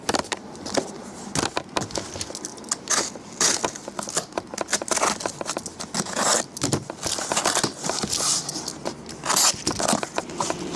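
Box cutter slicing through packing tape on a cardboard case, then the cardboard flaps pulled open and the boxes inside handled: a dense run of scrapes, rips and clicks.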